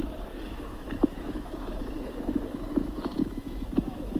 Utena, Lithuania, ice skaters
frozen lake, ice skaters. contact mics on ice